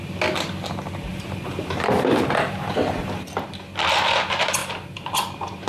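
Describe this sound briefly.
Irregular small clicks, taps and knocks of plastic bottles, a dropper bottle and containers being handled and set down on a kitchen counter.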